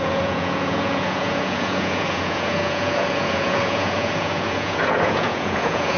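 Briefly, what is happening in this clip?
Caterpillar 345C hydraulic excavator's diesel engine running under load, with a whine that slowly rises and falls in pitch as the boom and bucket work. Scattered clanks and knocks.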